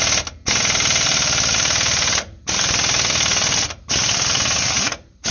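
Air impact wrench hammering in bursts of one to two seconds with brief pauses, spinning the loosened pinion nut off a front differential's pinion shaft. A last short burst near the end winds down with a falling whine.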